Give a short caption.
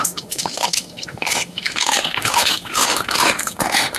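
A Shiba Inu chewing and crunching a chicken foot.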